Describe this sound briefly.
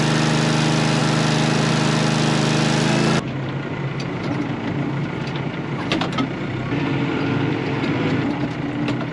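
Honda GX690 V-twin petrol engine on a bale wrapper running steadily, its pitch shifting slightly a few times.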